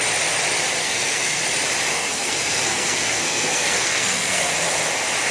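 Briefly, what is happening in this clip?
Air-powered paint mixer running steadily with its paddle stirring paint in a can: a continuous, even hiss of air through the motor.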